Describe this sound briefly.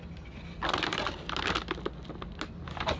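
Handling noise from a graphics card and its packaging being turned over in the hands: a few short bursts of rustling and crinkling.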